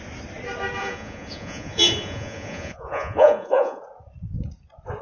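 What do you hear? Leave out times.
Short vehicle-horn toots, three of them, over street noise.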